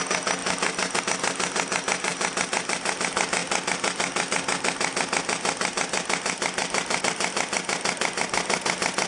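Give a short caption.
Small two-cylinder, four-stroke model engine in the style of the early John Deere tractor engine, 3/4-inch bore, running steadily on compressed air. It gives a fast, even stream of air exhaust puffs.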